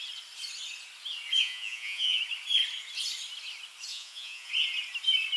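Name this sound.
bird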